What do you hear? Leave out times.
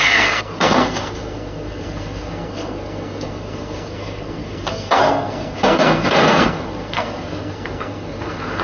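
Electric hand mixer whipping white cake frosting in a glass bowl.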